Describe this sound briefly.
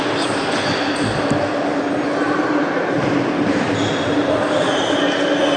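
Table tennis hall ambience.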